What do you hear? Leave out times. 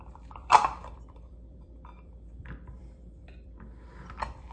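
Manual lever juice press squeezing a pomegranate half: juice squishing and spattering into the glass in several stretches.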